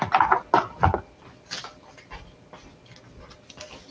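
Trading cards and their clear plastic holders being handled: a quick cluster of clicks and rustles in the first second or so, then near silence with a few faint ticks.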